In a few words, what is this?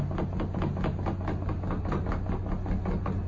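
punching ball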